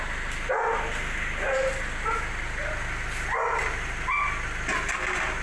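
A dog giving short barks and yips, about six in all and irregularly spaced, over a steady low hum.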